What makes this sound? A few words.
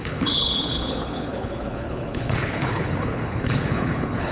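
volleyball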